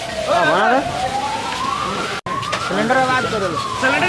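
An emergency-vehicle siren wailing slowly, its pitch falling and then climbing over about two seconds. It cuts off abruptly just past halfway and resumes falling. A few voices talk over it.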